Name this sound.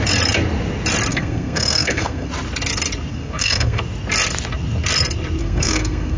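ratchet wrench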